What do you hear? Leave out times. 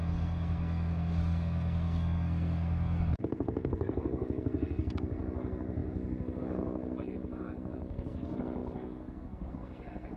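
Large military truck's engine idling steadily, a deep even drone.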